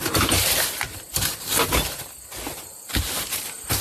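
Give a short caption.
Rummaging among objects in a car being cleared out: repeated rustling, knocks and clatter as items are handled and moved.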